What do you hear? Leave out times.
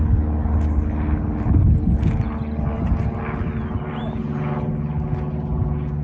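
Supermarine Spitfire's V12 piston engine droning overhead.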